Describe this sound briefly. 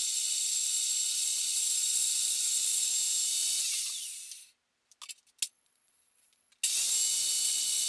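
Benchtop table saw running, a steady high whine over hiss.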